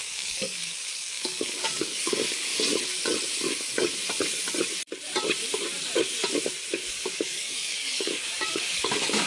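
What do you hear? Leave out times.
Small onions and tomatoes sizzling as they fry in an aluminium pot.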